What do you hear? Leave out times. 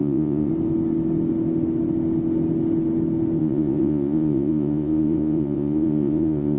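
Cabin noise of a Boeing 777-200 in its climb after takeoff, heard from a window seat beside the wing: a steady engine drone with one strong low hum and fainter higher tones over a constant rush of air.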